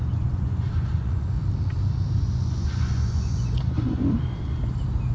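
Outdoor ambience of a faint, distant chorus of periodical cicadas: a high hiss that swells for a second or two about halfway through, over a low, steady background rumble.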